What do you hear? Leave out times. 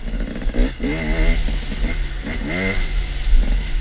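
Dirt bike engine revving up and down over and over as the throttle is worked, heard close from a camera on the moving bike, with knocks, rattles and low rumble from the rough trail.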